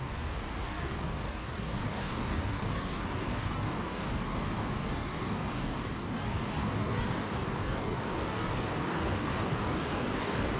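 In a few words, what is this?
creek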